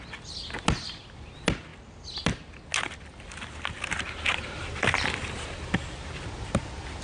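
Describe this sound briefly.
Small hatchet splitting short lengths of firewood into kindling on a log.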